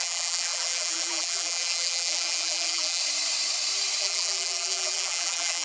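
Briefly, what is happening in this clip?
Twin-cylinder model steam engine running, with a loud, steady hiss.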